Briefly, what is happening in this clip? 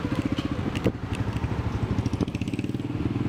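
A dirt bike's engine running in a steady, even pulse, mixed with wind buffeting the microphone and scattered knocks.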